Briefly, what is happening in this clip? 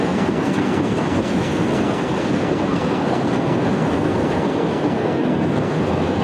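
Freight train cars rolling past close by at speed: a steady, loud rolling noise of steel wheels on the rails.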